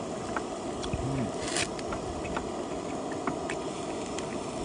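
Wooden chopsticks scraping and tapping in a disposable aluminium foil tray, with scattered light clicks and one short scrape about two seconds in.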